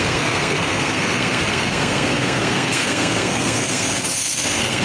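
LRT Line 1 light-rail train at a station platform, a loud steady rumble and hiss as it stands and opens its doors.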